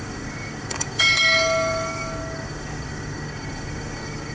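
Metal ladle striking a steel pot: a couple of light clinks, then a sharp clang about a second in that rings on in several clear tones, fading over about a second and a half. A steady low hum runs underneath.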